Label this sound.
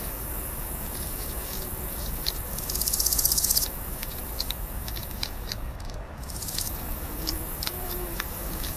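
insect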